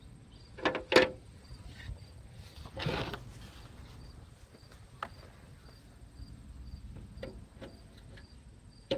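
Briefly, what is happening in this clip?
A few irregular knocks and rustles of handling.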